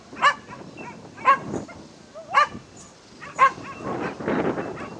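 A dog barking close to the microphone: four sharp, high barks about a second apart. A rushing noise comes in near the end.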